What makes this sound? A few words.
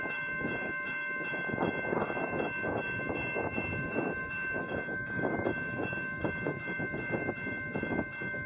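crossing bell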